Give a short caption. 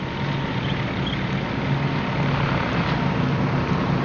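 Steady engine drone and noisy airfield background of an airport apron, with a few sharp knocks along the way.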